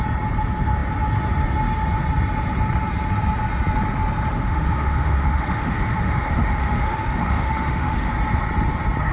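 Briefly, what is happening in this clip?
Ice-breaking tug William H. Latham pushing through broken river ice: a continuous low rumble of engine and grinding ice.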